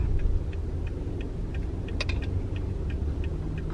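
Car engine rumble heard from inside the cabin, with a regular light ticking about three times a second and one slightly louder click about halfway through.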